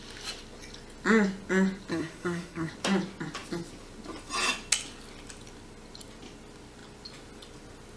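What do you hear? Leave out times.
Metal fork clicking and scraping against a plate as food is picked up.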